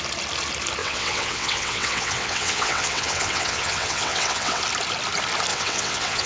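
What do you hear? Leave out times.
Small, shallow stream trickling steadily over rocks, with many small splashes.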